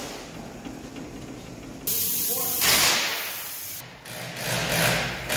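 A bead blaster fires a sudden blast of air into a tubeless truck tire to seat its bead on the rim: a loud hiss starting about one and a half seconds in and lasting about two seconds, blowing out a cloud of bead lube. More air hissing builds a second later.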